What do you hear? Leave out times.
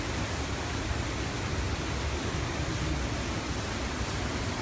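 The Tanaro river in flood, a torrent of water rushing over its banks: a loud, steady rush with no let-up.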